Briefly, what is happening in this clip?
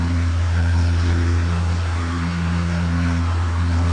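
Airship engines and propellers droning steadily, heard from inside the gondola.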